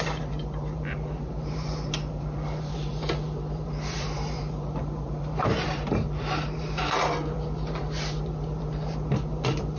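A few short knocks and clatters of a utensil against a frying pan of browning kielbasa, starting about five and a half seconds in, with two close together near the end, over a steady low hum.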